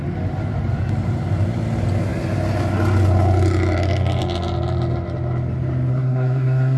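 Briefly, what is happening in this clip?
Engines of Renault Clio race cars running at low revs as they roll past one after another.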